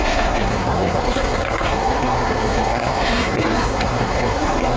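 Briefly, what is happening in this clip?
Close, faint chewing of a mouthful of burger, scattered soft clicks and smacks of the mouth over a steady low hum.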